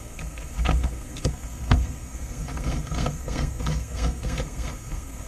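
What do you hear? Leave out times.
Small clicks and taps of hands handling wires and the LCD panel's metal frame.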